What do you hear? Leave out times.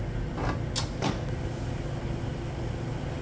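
Steady low hum of a welding shop with a few short metallic knocks and clatters from handling the submerged arc welding gear.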